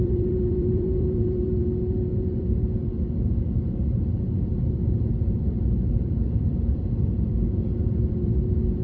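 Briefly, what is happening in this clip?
Airbus A320neo's engines at idle, heard inside the cabin from a seat over the wing: a steady rumble and hum with two steady low tones, before the takeoff roll.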